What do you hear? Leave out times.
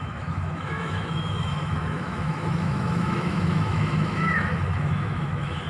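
Outdoor ambience: a steady low rumble like distant traffic.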